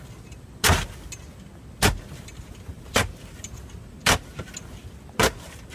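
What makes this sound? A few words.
pickaxe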